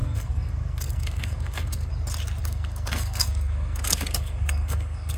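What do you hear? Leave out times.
Metal kitchen tongs clicking and clinking repeatedly while lifting grilled snake pieces off a wire grill, over a steady low rumble.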